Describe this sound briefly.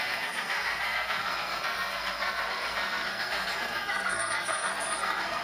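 On3 narrow-gauge model steam train running along the track, giving a steady, continuous running noise of wheels on rail.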